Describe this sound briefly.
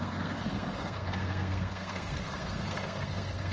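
Kubota DC70 combine harvester's diesel engine running steadily under load as it harvests rice, a loud, even, low hum that pulses slightly in level.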